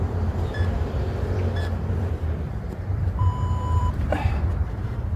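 Interval workout timer beeping: two short beeps a second apart, then a longer, lower beep about three and a half seconds in that signals the start of the set. A steady low wind rumble on the microphone runs underneath.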